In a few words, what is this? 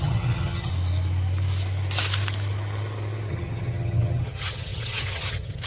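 dry leaves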